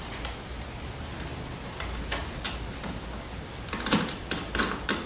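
Light clicks and ticks of a small screwdriver and wire against the screws of a screw-terminal barrier strip while a wire is set in a terminal. They are scattered at first and come thicker from about three and a half seconds in.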